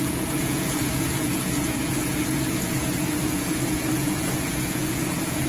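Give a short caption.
Chicken and tomato curry simmering in a stainless steel frying pan, under a steady low mechanical hum.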